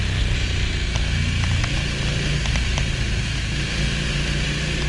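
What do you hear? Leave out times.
Motorcycle engine and wind rush heard from onboard while riding.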